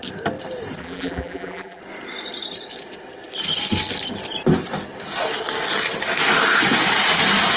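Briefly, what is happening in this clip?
Catshark skin being pulled and torn away from the flesh by hand: wet, rasping tearing noises.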